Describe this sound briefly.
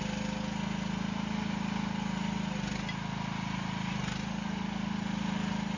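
AGT Industrial QS12R mini excavator's small engine running steadily while the machine is operated, with a few brief clicks over the engine.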